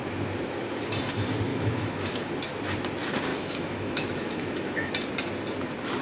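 Metal spatula clinking and scraping against a ceramic plate and a nonstick tawa as a cooked paratha is set down on the plate: a scatter of light, irregular clinks over a steady background hiss.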